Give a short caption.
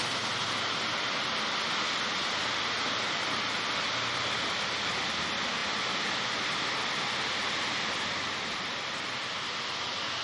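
Tall, narrow waterfall plunging into a pool below: a steady rush of falling and splashing water.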